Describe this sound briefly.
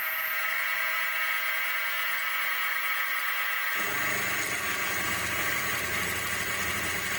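Sieg SX2P mini-mill running with a 9 mm end mill cutting a channel into a metal block, a steady motor and spindle whine.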